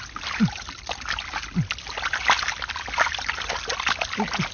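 Wet mud and muddy water slopping and trickling as a perforated plastic basket is scooped through shallow mud by hand, a steady crackle of small splashes and squelches with a few short low glugs.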